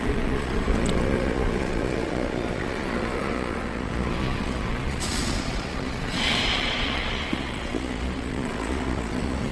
Kapitol, Katedrala
inside of the kathedral, after the celebration
9 June 2010, ~19:00